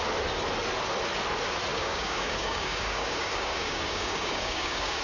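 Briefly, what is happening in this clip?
Big Thunder Mountain Railroad mine-train roller coaster cars running fast along the track: a dense, steady rumble and rattle of wheels on rail.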